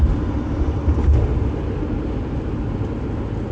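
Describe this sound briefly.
Steady road and engine rumble inside a moving vehicle's cabin.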